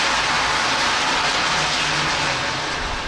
On the very first day of enforced confinement, police cars towing PA systems circulated around Spanish cities, booming out a prerecorded message announcing the lockdown. It sounded rather ominous, particularly to those of us who had recently watched the "Chernobyl" series.
It caught me rather unprepared - I had to rush out to the balcony, recorder in hand, and set levels and ride gain as I went. Thus the technical issues with the recording. Still, it was as good as a run-and-gun recording could go, and, listening back, it does seem to irradiate that sense of shock of the first days of the quarantine.
Burgos, Castilla y León, España, 16 March 2020, 20:45